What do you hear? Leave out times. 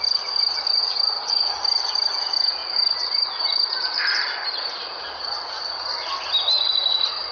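Rainforest ambience: a steady, high-pitched insect trill, typical of a cricket, runs throughout, with scattered bird calls over it.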